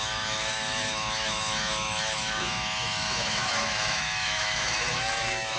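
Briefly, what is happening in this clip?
Braun 6-in-1 electric shaver buzzing steadily as it is run over facial stubble, its pitch shifting a little with each stroke.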